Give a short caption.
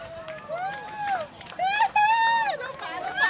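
People shouting and whooping at a race finish, with several high-pitched voices overlapping.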